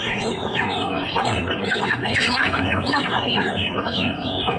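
A flock of hens and young chicks feeding, with a dense stream of short, high, falling peeps from the chicks over the hens' lower clucking.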